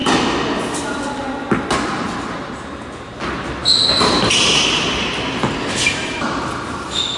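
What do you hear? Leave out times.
Tennis rally on an indoor hard court.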